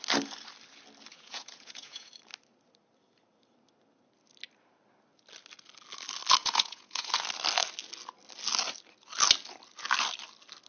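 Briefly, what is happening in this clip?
Crispy fried batter of a Korean market-style fried chicken crackling as hands tear it apart. After a brief pause, loud crunching bites and chewing of the fried skin follow.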